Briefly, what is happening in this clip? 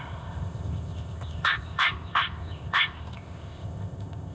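Wild turkey calling.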